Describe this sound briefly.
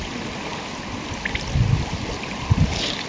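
Hands rinsing a fish in shallow river water.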